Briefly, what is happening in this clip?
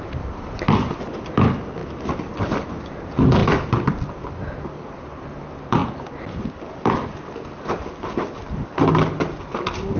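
Basketball bouncing on a concrete court.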